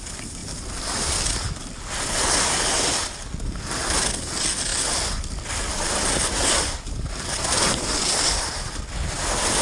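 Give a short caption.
Skis hissing and scraping over packed snow on a fast downhill run, mixed with wind rushing over the camera microphone.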